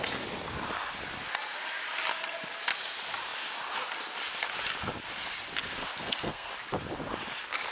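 Ice hockey skate blades scraping and carving the ice up close on a helmet camera, with scattered sharp clacks of sticks and puck.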